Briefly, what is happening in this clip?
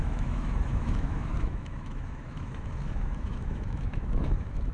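Wind rushing over the microphone of a camera on a bicycle climbing a road, over a steady low rumble of road noise.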